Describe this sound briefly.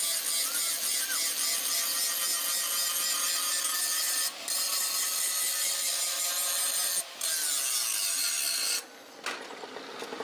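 Electric angle grinder grinding a steel hoe blank, a steady high whine with the grating of the disc on metal.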